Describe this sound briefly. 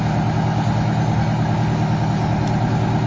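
Fire truck's engine running steadily at idle, a constant low drone.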